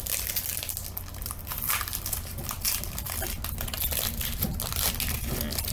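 Plastic wrapper of a pack of trading cards crinkling and crumpling in the hands, a quick irregular run of sharp crackles.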